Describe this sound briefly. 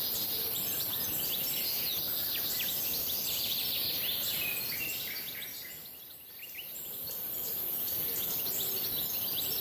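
Looped birdsong ambience: birds chirping over a steady high hiss.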